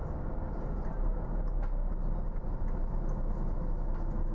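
Inside a moving Volvo B9TL double-decker bus: the six-cylinder diesel engine running steadily under a continuous low road rumble.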